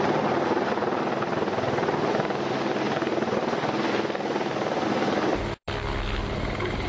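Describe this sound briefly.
Helicopter hovering with a work cage slung beneath it on a long line, its rotor and engine running steadily.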